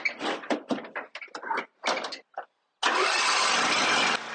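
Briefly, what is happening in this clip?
Hard plastic bagger chute knocking and rattling as it is fitted onto a Simplicity Regent riding mower's deck.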